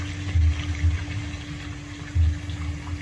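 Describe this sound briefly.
Pond fountain jets splashing onto the water.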